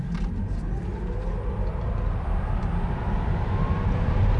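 Tesla Model 3 accelerating at full power: a faint electric-motor whine climbs steadily in pitch over a low road and tyre rumble that grows louder, heard inside the cabin.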